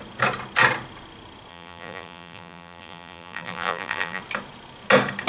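Pliers clicking and scraping on copper wire ends as the bent wire hooks are reshaped: two sharp clicks in the first second, a run of small ticks around four seconds in, and two more sharp clicks near the end.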